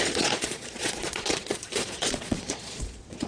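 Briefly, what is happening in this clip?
Clear plastic packing bag rustling and crinkling as it is pulled back by hand from foam packing in a cardboard box, in irregular bursts.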